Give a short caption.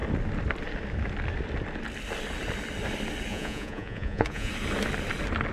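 Trek Top Fuel mountain bike ridden along dirt singletrack: wind buffeting the action camera's microphone over tyre rumble, with scattered sharp knocks and rattles from the bike.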